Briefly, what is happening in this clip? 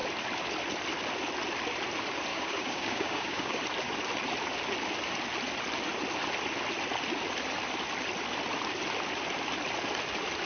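Small mountain creek swollen with rain, water rushing and splashing steadily over rocks and ledges.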